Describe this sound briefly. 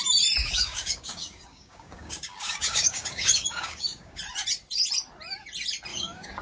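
A flock of rainbow lorikeets chattering and screeching in dense, high-pitched spells, with wing flaps and a few short low thumps as birds fly in and land.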